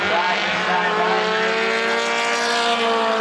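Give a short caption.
Roadrunner-class stock cars racing on a short oval, several engines running hard.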